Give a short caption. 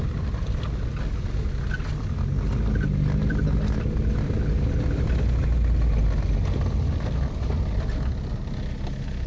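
Car driving slowly over a rough cobbled street, heard from inside the cabin: a steady low rumble of tyres on stone and engine.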